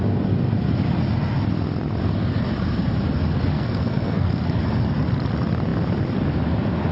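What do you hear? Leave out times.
A continuous stream of Harley-Davidson V-twin motorcycles rumbling past together.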